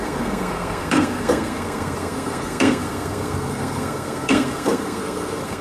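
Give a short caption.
Robe Colorspot 250 AT moving-head light running its reset.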